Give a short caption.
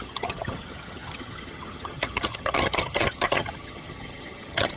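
Plastic toy scoop sloshing and splashing through swimming-pool water as it lifts a toy car out.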